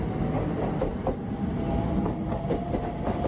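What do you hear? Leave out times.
Electric trains at a station.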